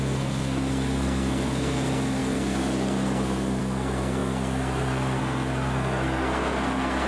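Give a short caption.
Diesel engine of a loaded sand barge running steadily at low speed, a deep even drone, over water churning in its propeller wash.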